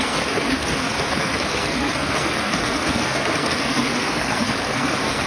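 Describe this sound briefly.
Shallow stream flowing fast over rocks and stones, a steady, even rush of water.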